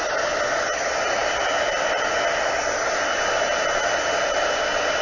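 Handheld embossing heat tool running: a steady rush of blown air with a faint high whine, as it heats and melts white embossing powder.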